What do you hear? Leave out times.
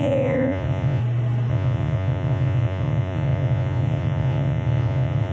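Plastic trigger spray bottle squirting water onto hair.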